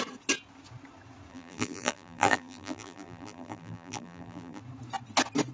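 Metal cooking utensil knocking and clinking against steel pans on a gas stove, in short irregular clatters, over a steady low hum.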